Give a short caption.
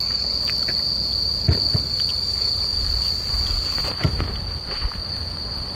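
Night insects (crickets) trilling steadily at one high pitch, with scattered sharp clicks and knocks over it.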